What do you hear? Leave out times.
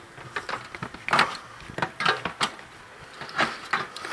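Irregular light clicks and knocks of plastic parts being handled in a car's wheel well, about a dozen in all, with no steady rhythm.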